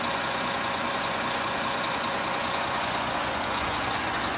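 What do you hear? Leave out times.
Renault T460 tractor unit's 11-litre six-cylinder diesel engine idling steadily.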